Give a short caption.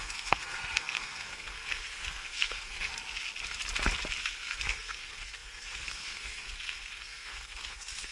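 Mountain bike riding over a rocky dirt track: tyres crunching on loose gravel, with the bike rattling and a few sharp knocks as it hits stones. A steady high chirring of insects runs underneath.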